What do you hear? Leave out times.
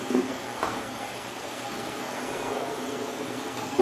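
Handheld vacuum cleaner running steadily, with a few short knocks as it bumps against the cabinet and floor.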